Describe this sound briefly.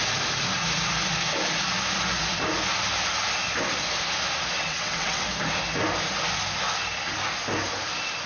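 Food sizzling in a frying pan, the hiss slowly dying down, while a wooden spatula stirs it and knocks and scrapes against the pan now and then.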